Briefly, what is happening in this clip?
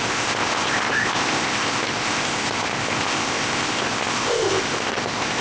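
Steady rain falling, an even hiss with many irregular sharp drop impacts close by.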